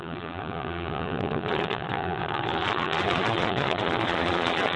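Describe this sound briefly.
Mazda 3 with a 20B three-rotor rotary engine accelerating hard, its pitch climbing in repeated sweeps and dropping at each gear change. It is loud throughout.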